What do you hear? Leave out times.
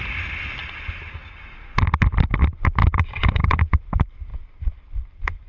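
Wind rushing over a helmet-camera microphone under an open parachute canopy, fading as the jumper slows near the ground.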